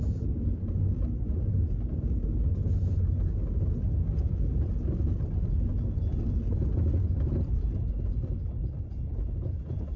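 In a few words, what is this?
crossing bell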